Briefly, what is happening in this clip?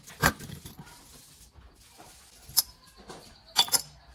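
Screwdriver working loose the screws of a porcelain lamp socket in a rusty steel lamp base: small metal scrapes and rattles, broken by several sharp metal clinks and knocks.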